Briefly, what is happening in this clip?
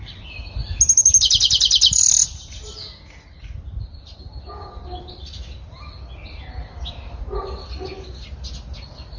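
Small songbird held in the hand singing: a string of short, high chirps and warbling phrases.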